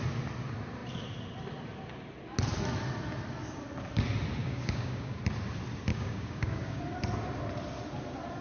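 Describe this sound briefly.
Running footsteps and repeated ball impacts on a hard sports-hall floor as a boy works through an agility course, bouncing and throwing a basketball and dribbling and kicking a football. The impacts are sharp and irregular and ring in the bare hall, over a steady background rumble.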